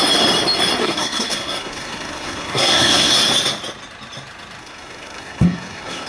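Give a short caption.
Hino recycling collection truck working on a street: its diesel engine running, with sudden hisses, clanks and knocks and recurring high squeals.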